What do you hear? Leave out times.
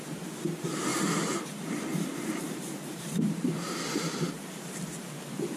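Cloth rubbed over a polished crankshaft journal, wiping it clean to check the polish.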